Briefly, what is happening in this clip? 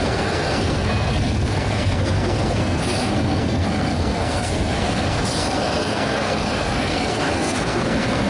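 Double-stack intermodal train's well cars rolling past close by: a steady rumble of steel wheels on the rails.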